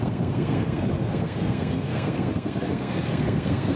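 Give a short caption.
Wind buffeting the microphone of a slow-moving motorcycle, a loud steady rush, with the vehicle's road and engine noise mixed in.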